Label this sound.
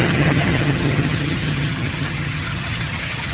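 rumble and chuckle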